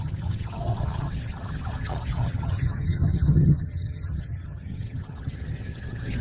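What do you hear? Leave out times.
Water trickling and splashing in the spray and wake of a small electric RC jet ski running across shallow lake water.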